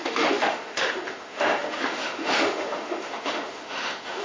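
A cardboard box and plastic packaging being handled and pulled open: irregular sharp clicks and crinkly rustles, the loudest about one and a half seconds in.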